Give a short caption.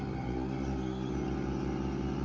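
Two Hero Splendor motorcycles' single-cylinder engines held at high revs under heavy load, rear wheels spinning, as they pull against each other on a tow rope.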